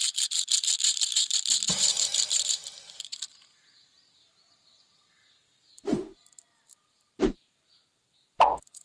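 Small hard sugar-coated candy beans rattling quickly inside a small plastic box for about three seconds as they are shaken and tipped out into a palm. Three dull knocks follow, a little over a second apart, near the end.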